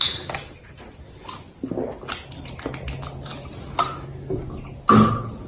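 Plastic water bottle being handled, with scattered crinkles and small clicks from the bottle and its screw cap, and one sharp click about four and a half seconds in.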